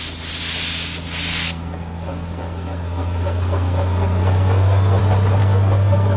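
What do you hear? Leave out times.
Narrow-gauge 0-4-2T tank engine No.6 Mr G giving two short whistle toots.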